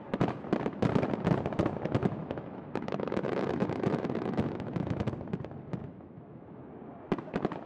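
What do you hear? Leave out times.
Aerial fireworks bursting in dense volleys of bangs and crackling, with short lulls between the volleys.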